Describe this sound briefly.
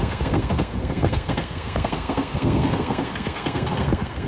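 Electric commuter train passing close by.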